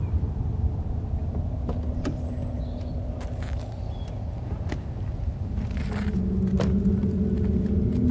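A car's engine makes a low, steady rumble, with a few sharp clicks from the car door as the driver's door is opened and he steps out; the loudest click comes near the end. A low, steady drone of several pitches comes in about six seconds in.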